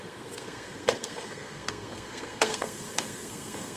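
A few light plastic clicks and knocks as a mosquito bat's plastic handle is handled and set against the work surface: one about a second in, and a couple more past the middle, over a faint steady hiss.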